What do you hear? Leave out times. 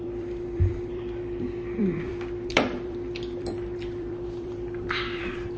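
Forks clinking and scraping on ceramic dinner plates during a meal, with two sharp clinks and a few soft knocks, over a steady hum.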